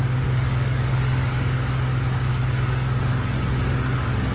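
Cessna T210N Centurion's turbocharged six-cylinder engine and propeller droning steadily at climb power, heard through the cockpit intercom audio feed. The engine is running full rich at high power for break-in after a top overhaul.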